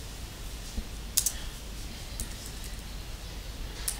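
A few faint, widely spaced keystrokes on a computer keyboard over a low room hum.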